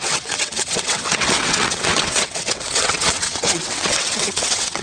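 Plastic wrapping and cardboard mask boxes crinkling and rustling as they are handled and unpacked, a dense run of small crackles and clicks.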